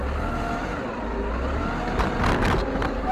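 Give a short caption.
Rubbish truck engine running and revving up and down, with a few sharp knocks.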